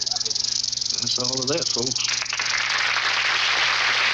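Southern Pacific rattlesnake shaking its rattle: a steady, fast, hissing buzz that grows louder about halfway through. A couple of brief voice sounds come in the first half.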